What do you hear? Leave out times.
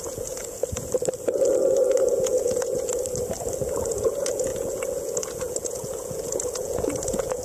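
Underwater ambience heard through a submerged camera: a steady muffled hum with many scattered clicks and crackles.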